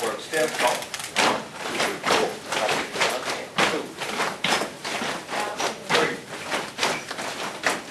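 Many dancers' feet stepping and stomping on a hard floor, a string of uneven thumps about twice a second, with people talking over it.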